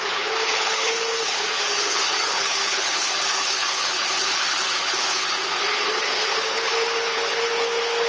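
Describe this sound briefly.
Electric angle grinder running continuously as its disc grinds the joints of a welded steel tube frame, giving a dense, steady hiss with a motor whine.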